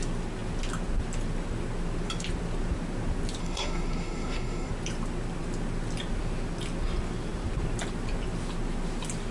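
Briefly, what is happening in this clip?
Chewing of smoked sausage and crackers, with scattered clicks of forks against a plate and a bowl.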